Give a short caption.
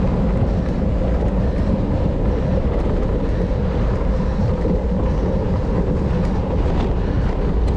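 Steady rush of wind and rolling noise from a mountain bike ridden fast in a race, with faint rattles and ticks scattered through it.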